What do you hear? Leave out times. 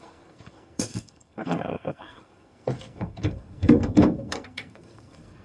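Scattered metal clunks and knocks as the parking-brake drum on a 1959 Ford F-850 cab-over's driveline is turned and rocked by hand.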